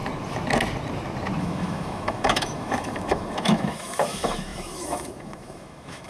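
Clicks and knocks of a Volkswagen Golf hatchback's tailgate being unlocked and lifted open, the loudest knock a little before the middle, then smaller knocks as things in the boot are moved about.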